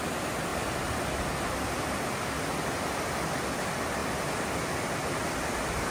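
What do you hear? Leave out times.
Steady rush of mountain stream water.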